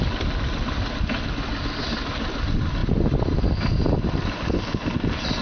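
Wind buffeting the microphone: a steady, loud, irregular low rumble.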